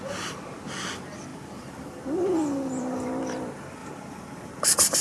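Small tabby kitten hissing defensively: two short hisses at the start, then a drawn-out meow that rises and then falls in pitch about two seconds in, and a quick run of sharp spits near the end, the loudest sound.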